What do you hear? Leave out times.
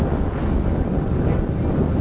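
Benelli adventure motorcycle's parallel-twin engine running steadily at speed on a dirt track, with wind buffeting the microphone.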